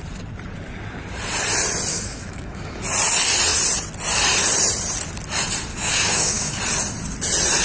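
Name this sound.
footsteps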